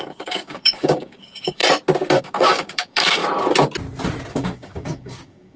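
Dishes and kitchen items knocking and clattering as they are moved about on a kitchen countertop, an irregular run of knocks with a couple of brief ringing clinks.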